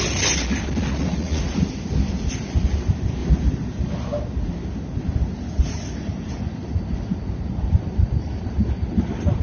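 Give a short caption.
Freight train's boxcars rolling past close by: a steady heavy rumble and rail clatter.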